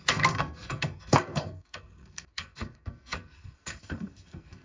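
Flat metal pry bar levering a nailed wooden cabinet board off the wall: a quick cluster of knocks and scrapes of metal on wood in the first two seconds, the loudest about one and a half seconds in, then single knocks every half second or so.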